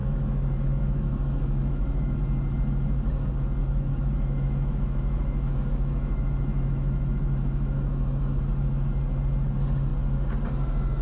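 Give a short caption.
Bizon Z058 Rekord combine harvester running steadily under load, its diesel engine and threshing machinery droning together.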